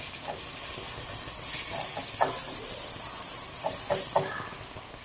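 Semolina dough cooking on a flat pan, a faint sizzle, while dough is pressed by hand into a metal ring on the pan, giving a few soft taps and pats.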